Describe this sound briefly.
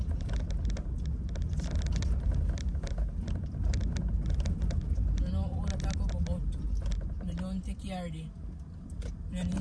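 Steady low rumble of a car on the move, heard from inside the cabin.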